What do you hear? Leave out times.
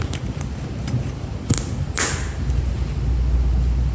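Handling of a liquid lipstick tube: a series of about six sharp clicks and taps of its cap and applicator, some with a brief ring.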